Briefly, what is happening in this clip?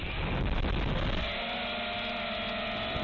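Eachine Racer 250 racing quadcopter heard from on board.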